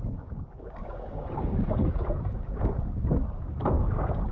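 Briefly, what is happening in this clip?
Wind buffeting the microphone, rising and falling in gusts, over sea water lapping and splashing against the hull of a one-person outrigger canoe drifting on choppy sea.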